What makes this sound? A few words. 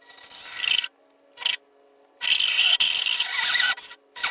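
hole saw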